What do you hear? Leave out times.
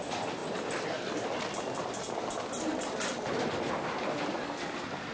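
Busy railway-station crowd: many shoes clicking on a hard floor within a steady din of people walking.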